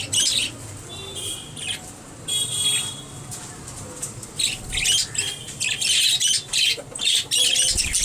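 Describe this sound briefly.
Chickens chirping.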